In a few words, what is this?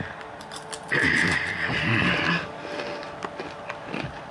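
chip crunching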